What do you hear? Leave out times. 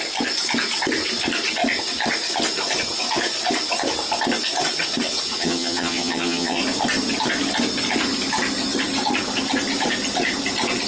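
Water running from a bidet tap into the ceramic bowl while a boxer dog laps at the stream, with quick, steady splashing throughout.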